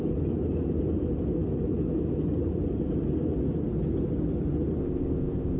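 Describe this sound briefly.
Jet airliner cabin noise.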